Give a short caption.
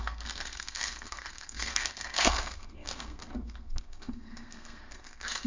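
Foil wrappers of baseball card packs being torn open and crinkled by hand, in irregular rustling bursts.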